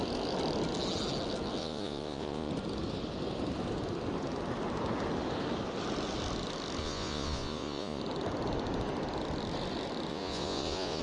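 Wind buffeting the microphone as a loud, steady rumble, over the wash of breaking surf.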